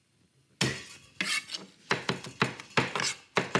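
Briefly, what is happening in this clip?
Chef's knife on a wooden cutting board working garlic cloves: a few separate knocks as the cloves are smashed.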